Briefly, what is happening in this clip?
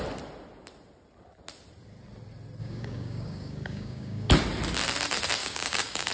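Ajanta 12-shot aerial fireworks cake firing.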